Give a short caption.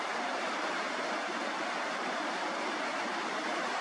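Fast river water rushing over rocks and down a small stepped cascade, a loud, steady rush.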